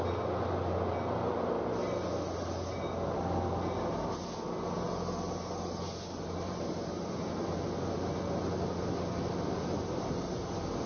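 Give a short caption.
NJ Transit F40PH-2CAT diesel locomotive running as it approaches and passes.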